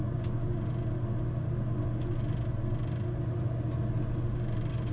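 Simulator reproduction of an ATR 72-600's twin turboprop engines and propellers at takeoff power during the takeoff roll: a loud, steady drone with a strong low hum.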